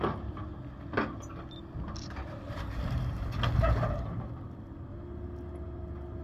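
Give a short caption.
Excavator engine running steadily while the machine works.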